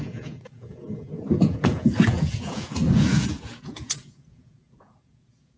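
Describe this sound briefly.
Papers rustling and being handled close to a microphone, heard over a video call.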